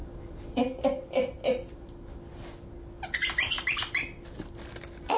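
Plush dog's squeaky toy squeezed over and over: four short squeaks, then a quick flurry of squeaks, then one longer, louder squeak with a wavering pitch near the end.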